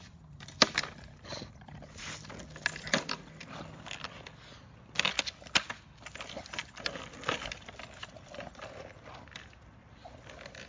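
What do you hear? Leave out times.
Skateboard rolling over rough asphalt with a bulldog riding it, clacking and rattling irregularly.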